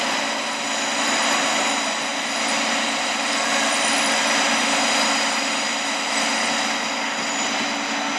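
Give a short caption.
Ford F-550 bucket truck running with its PTO engaged, driving the hydraulic pump as the aerial boom lifts the bucket. It makes a steady hum with thin high whining tones over it, swelling louder and easing off several times.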